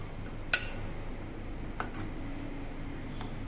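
Glass mixing bowl clinking as boiled potato chunks are tossed in cornflour. There is a sharp clink about half a second in, another about one and a half seconds in, and a fainter one near the end.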